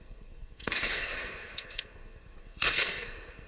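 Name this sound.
shotgun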